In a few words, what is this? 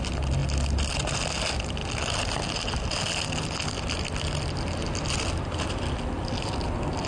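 plastic bag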